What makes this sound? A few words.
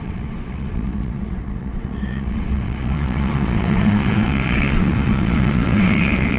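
wind noise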